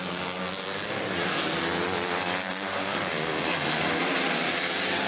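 Two-stroke 110–125 cc underbone motorcycle engines racing on a dirt track, buzzing and revving, their pitch rising and falling with the throttle.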